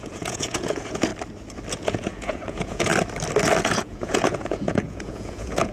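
Jacket fabric rustling and scraping against a clip-on microphone's furry windshield as the arms move, mixed with crinkling of small hook packets being handled; it comes in irregular bursts, loudest about three and a half seconds in.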